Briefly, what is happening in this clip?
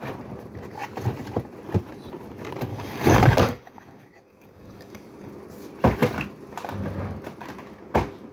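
Handling noise: scattered rustles and light knocks from cloth brushing and things being moved close to a phone microphone.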